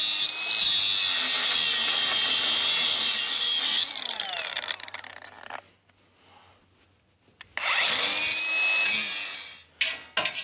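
Angle grinder with a cutoff wheel cutting through a steel frame bracket in two runs: a high steady whine over harsh cutting noise, each run winding down with a falling pitch when the trigger is let go. A few sharp metal knocks near the end.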